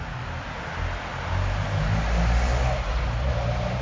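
Cars driving past on the street: engine and tyre noise swells to a peak a little before the end, then eases slightly.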